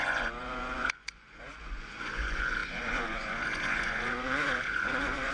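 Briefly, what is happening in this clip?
Motocross bike engine revving hard, its pitch rising and falling through the gears.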